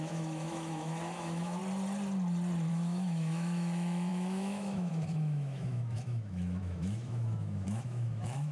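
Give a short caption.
Suzuki Samurai off-road 4x4 engine working hard under load in deep mud.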